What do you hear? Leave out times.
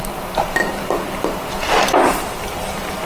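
Stainless steel watch bracelet handled in the fingers, its links and clasp giving several light, scattered clicks and clinks.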